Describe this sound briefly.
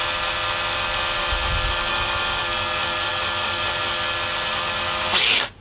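Makita cordless drill running steadily with an ear of corn spinning on its bit, a constant motor whine.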